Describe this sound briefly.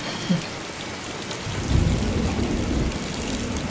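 Water running from a bathtub tap into a filling tub, a steady splashing hiss.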